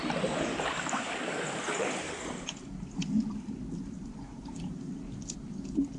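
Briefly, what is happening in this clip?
Water sloshing and splashing around a camera held at the surface.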